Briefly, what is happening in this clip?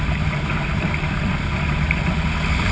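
Lockwood Aircam amphibian's twin engines on a float takeoff run.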